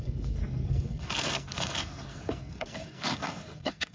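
A wood fire crackles under a roti on an iron tawa, over a low rumble of wind on the microphone for about the first second. Near the end come quick rhythmic slaps as chapati dough is patted flat between the palms.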